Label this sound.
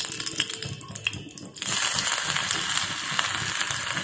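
frying oil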